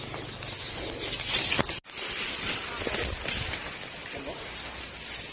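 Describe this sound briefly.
Steady hissing, rustling outdoor noise on a brushy hillside trail.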